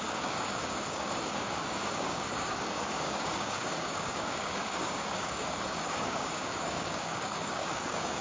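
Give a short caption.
Steady outdoor background noise, an even hiss with no distinct events.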